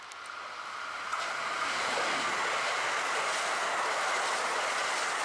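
Kintetsu 80000-series Hinotori limited-express electric train approaching and passing close by: the rush of wheels on rail grows quickly over the first two seconds, then holds loud and steady as the cars go past.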